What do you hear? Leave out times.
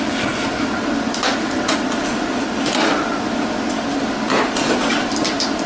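Cardboard monitor box being opened by hand: packing tape cut and the flaps worked open, giving scattered sharp clicks, snaps and scrapes of cardboard and tape.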